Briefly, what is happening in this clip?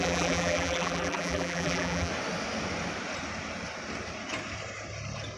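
Loaded trucks and other traffic passing close by, engines running and tyres on asphalt.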